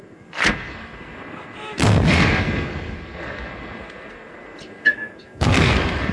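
84 mm Carl Gustaf recoilless rifle firing HE 441B high-explosive rounds: two loud shots about three and a half seconds apart, each trailing off in a long rolling echo, with a shorter, sharper crack about half a second in.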